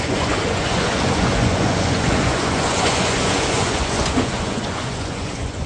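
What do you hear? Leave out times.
Ocean waves surging and washing against the boulders of a rock jetty.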